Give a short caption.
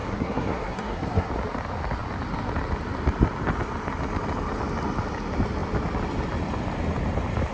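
Car cabin noise on the move.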